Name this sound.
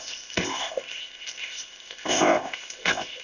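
wok stirring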